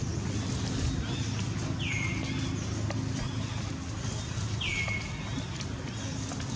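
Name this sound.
bird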